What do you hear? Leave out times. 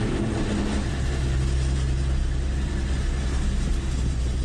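Bus engine running on the move, heard from inside the driver's cabin, its pitch shifting as the bus changes speed.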